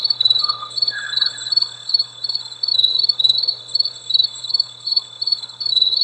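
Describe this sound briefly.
Field recording of the last male Kauaʻi ʻōʻō.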